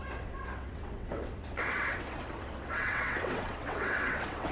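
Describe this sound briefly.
Short voices calling out.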